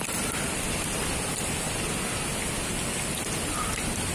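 Small fish flapping and splashing in shallow muddy water: a steady watery hiss with scattered small splashes, one sharper splash just after the start.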